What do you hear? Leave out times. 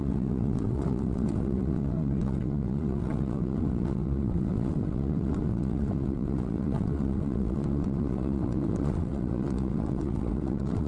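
Cabin noise of a Boeing 737-700 with CFM56-7B engines, heard from a seat over the wing, during touchdown and the landing roll.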